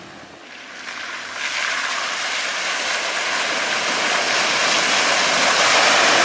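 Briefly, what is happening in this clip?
Rushing noise of a four-wheel-drive truck driving a wet dirt trail.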